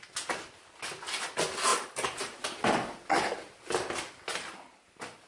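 Irregular footsteps and scuffs of a person moving over rock inside a small cave, a few strokes a second, with a sharp knock about two and a half seconds in.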